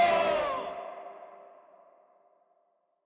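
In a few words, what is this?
voice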